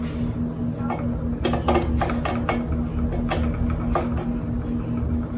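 Screwdriver tightening screws into a ceiling fan's metal motor housing: scattered light clicks and ticks of metal on metal, a few seconds apart.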